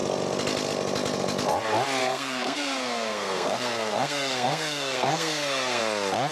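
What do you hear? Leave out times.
Chainsaw engine revving up and down over and over.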